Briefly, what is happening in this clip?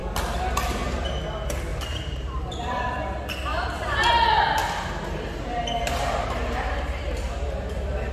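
Badminton rackets striking a shuttlecock back and forth in a large indoor hall: a string of sharp cracks through the rally, with voices calling out between shots.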